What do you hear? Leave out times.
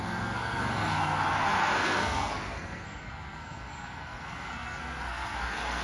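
Interior sound of a 2007 New Flyer D40LFR transit bus, its Cummins ISL diesel engine running with a steady low drone.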